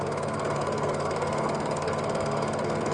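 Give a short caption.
Cine film projector running: a steady, unchanging mechanical clatter from its mechanism.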